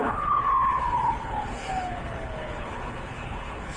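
A siren winding down: one long tone that falls steadily in pitch over about two and a half seconds, after a short burst of noise at the very beginning.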